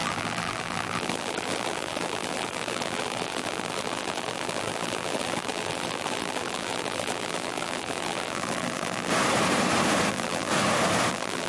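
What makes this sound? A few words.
creek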